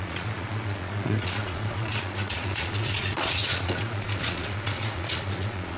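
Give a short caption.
Light metallic clicks and clinks from a camera tripod's legs and fittings being handled.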